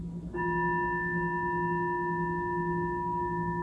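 A singing bowl struck once about half a second in, then ringing on steadily with several clear overtones.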